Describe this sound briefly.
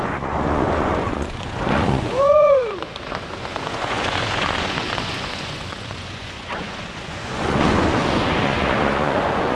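Wind rushing over the camera microphone of a skydiver flying under an open parachute canopy.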